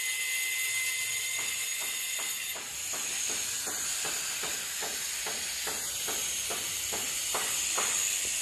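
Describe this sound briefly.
Handheld angle grinder cutting a ceramic floor tile: a steady high whine with hiss.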